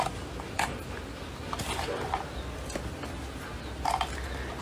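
Wooden chopsticks clicking against a glass jar as shredded papaya is scraped out of it into a bowl: a few sharp, scattered taps, with a quick cluster of clicks about four seconds in.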